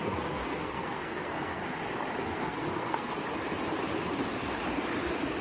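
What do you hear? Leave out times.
Rushing river water making a steady, loud noise.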